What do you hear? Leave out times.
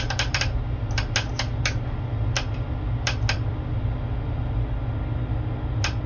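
Push button on a Klim Ultimate RGB laptop cooling pad clicked repeatedly, stepping the LED rim through its colour modes.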